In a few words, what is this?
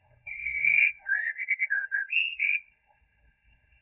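shama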